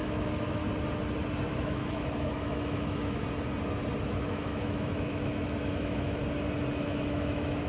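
Safari tour tram's engine running steadily as it drives uphill, a constant low hum with a steady drone.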